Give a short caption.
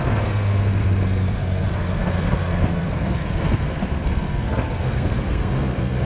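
Motorcycle engine running steadily at road speed.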